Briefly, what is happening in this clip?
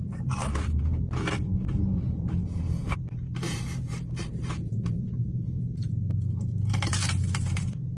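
Crunching of a large, crispy piece of chicharrón (fried pork skin) being bitten and chewed, in repeated bursts.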